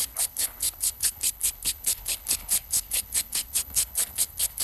Sound effects > Animals
Katydid or Cricket on street
A chirping bug by the street. I filtered out the wind/traffic noise as best I could.
bug, chirp, cricket, field-recording, insect, katydid, night, road, street